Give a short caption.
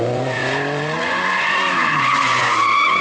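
2014 Scion FR-S's flat-four engine on Borla straight pipes, revving up and down as the car is drifted.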